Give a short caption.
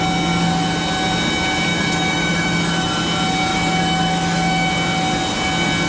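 Steady mechanical drone of running rooftop chiller machinery: a low hum with several steady tones above it.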